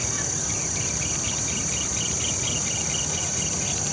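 Steady high-pitched drone of insects in riverside vegetation, with a run of short, quick chirps in the middle.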